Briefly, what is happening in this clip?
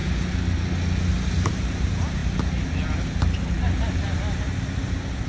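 Outdoor basketball-court ambience: a steady low rumble of distant road traffic, with scattered sharp knocks from the ball and shoes on the court and faint voices.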